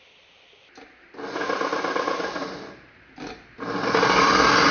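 KitchenAid Professional 5 Plus stand mixer's motor and gear train running with no load, switched on with a click of the speed lever about a second in, stopping, then switched on again near the end and running louder. It sounds rough, the sign of a chewed worm gear, a broken sleeve bearing and a cracked transmission housing.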